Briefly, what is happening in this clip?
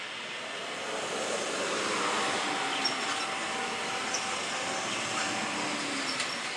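AS350 B2 Écureuil helicopter's turboshaft engine and main rotor running on the ground after landing.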